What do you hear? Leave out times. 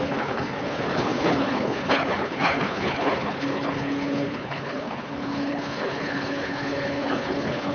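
Doosan DX255LC-5 excavator's six-cylinder diesel running with a steady hydraulic whine while its grapple handles demolition rubble, with bursts of rubble clattering and crashing.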